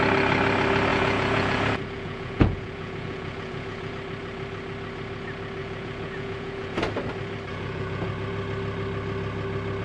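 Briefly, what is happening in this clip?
Ford Ranger's engine idling steadily.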